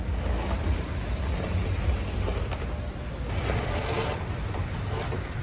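Snowstorm street ambience: a steady low rumble with a hissing swell about three and a half seconds in.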